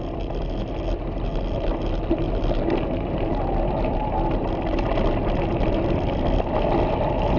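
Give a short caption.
Trek Rumblefish full-suspension mountain bike rolling fast downhill on a dirt trail: steady rushing noise from tyres, rattling bike and wind on the microphone.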